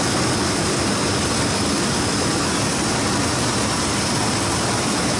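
Walk-in cooler condensing unit running with its side panel off: condenser fan and compressor making a steady, even whoosh with a faint high whine over it. The system is running on R-404A after charging and superheat adjustment, with readings the technician finds about right.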